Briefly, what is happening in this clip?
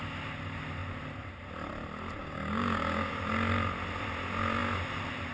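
Dirt bike engine working hard on a trail ride, its pitch climbing and dropping again and again as the throttle is opened and eased off, with wind rushing over a helmet-mounted microphone.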